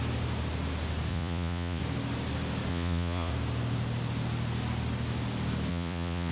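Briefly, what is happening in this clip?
Tour boat's engine running with a steady low hum under the even hiss of water and air rushing past the hull.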